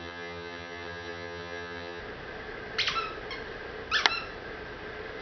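Two short, high squeaks from a hand-squeezed squeaky dog toy, about a second apart a little past halfway, in an otherwise quiet room.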